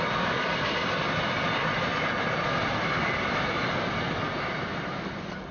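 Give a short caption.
A long freight train of loaded coal hopper cars rolling past.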